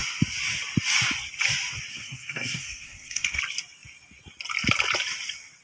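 Broth sloshing in a wok as it is stirred with a ladle, with scattered light clicks and knocks.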